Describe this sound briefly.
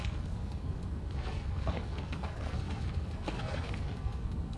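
Steady low outdoor rumble with about five short rattling clicks at intervals.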